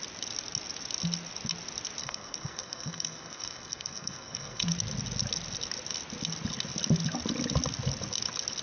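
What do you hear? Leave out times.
Underwater ambience on a coral reef at night, heard through a camera set on the sea floor: scattered sharp clicks and crackles over a steady hiss.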